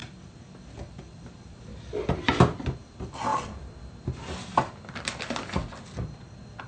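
A plastic food packet crinkles and rustles as it is handled and opened, with irregular knocks and scrapes of a wooden chopping board on the counter.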